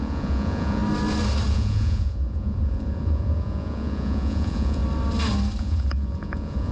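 Excavator-mounted Fecon FDX disc mulcher running: a steady low drone with the spinning disc's whine over it, and two loud grinding surges, about a second in and about five seconds in, as the disc chews into brush and saplings. Scattered sharp ticks follow in the last couple of seconds.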